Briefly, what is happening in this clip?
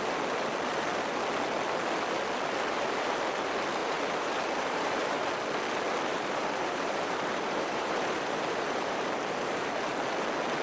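Steady rush of airflow over the microphone of a camera mounted on a flying MFD Crosswind Nimbus Pro RC plane, mixed with the even whir of its twin electric motors and propellers; level and pitch stay constant throughout, as in cruising flight.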